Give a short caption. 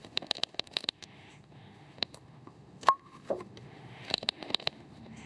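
A freshly cut wooden board being handled and laid down on a concrete slab.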